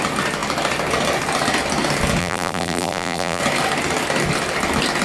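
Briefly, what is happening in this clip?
Tupperware Speedy Chef 2 hand-cranked whipper turning steadily, its plastic gears giving an even whirring rattle as it whips cream into chantilly.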